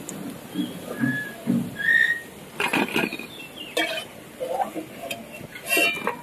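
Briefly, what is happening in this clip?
Perforated steel spoon clinking and scraping against a metal kadai and a steel plate as fried fritters are lifted out and set down. Several sharp clinks.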